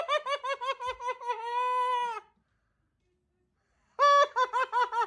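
High-pitched maniacal cackling laugh: a fast run of 'ha-ha-ha' pulses falling in pitch and ending on a long held note, then after a short silence a second run starting about four seconds in.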